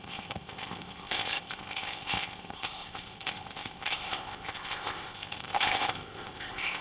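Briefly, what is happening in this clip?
Firewood being split and broken.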